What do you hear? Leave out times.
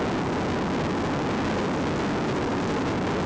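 Loud, steady wind rush over the microphone of a camera on a moving motorcycle, mixed with the motorcycle's engine running at road speed.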